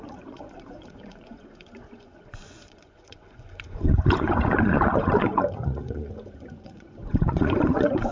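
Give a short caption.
A scuba diver breathing through a regulator underwater.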